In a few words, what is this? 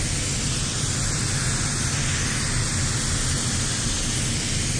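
spray gun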